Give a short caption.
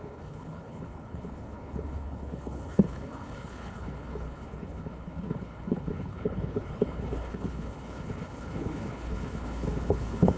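City street ambience on a busy sidewalk.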